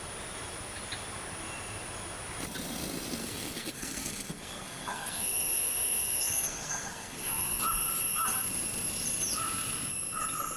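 Outdoor nature ambience: a steady, high-pitched insect drone, with short bird chirps and calls through the second half.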